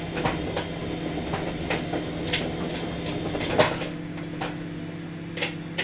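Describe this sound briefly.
A steady low hum with scattered light clicks and knocks.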